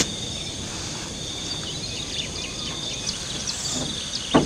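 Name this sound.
insects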